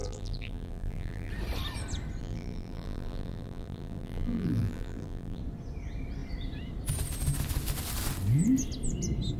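Birds chirping now and then over a steady outdoor background hiss, with a louder rush of noise lasting about a second late on.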